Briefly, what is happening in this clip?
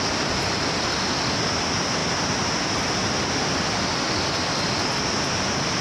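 Steady rush of a stream running over rocks, with a constant high whine over it.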